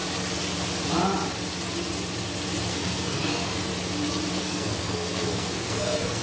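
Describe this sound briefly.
Chopped tomatoes and green chillies sizzling steadily as they fry in a metal kadhai, with a spatula stirring through the pan.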